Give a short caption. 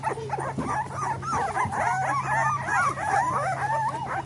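A litter of very young blue nose pit bull puppies whining and squealing, many wavering high cries overlapping one after another, over a steady low hum.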